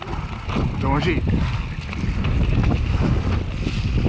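Low rumble of wind buffeting the microphone, with a person's voice calling out briefly about a second in.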